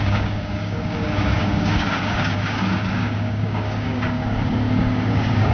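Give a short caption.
Tracked hydraulic excavator demolishing a building: its diesel engine runs with a steady hum while the bucket tears at the wall.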